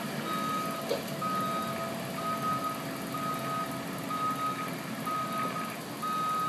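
Excavator backup alarm beeping steadily at one pitch, about once a second, over the diesel engine running as the machine moves sand along a ditch. One brief clank sounds about a second in.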